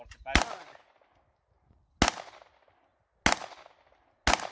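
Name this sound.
gunshot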